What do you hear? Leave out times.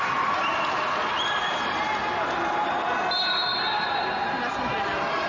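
Echoing crowd chatter and voices in a large sports hall at a wrestling tournament.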